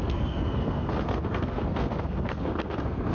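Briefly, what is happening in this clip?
Wind rushing and buffeting over the microphone of a moving car, mixed with the car's steady road noise.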